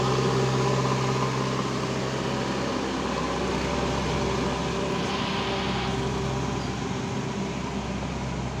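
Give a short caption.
JCB 3DX backhoe loader's diesel engine running at steady revs after revving up, with an even, unchanging note as the machine drives.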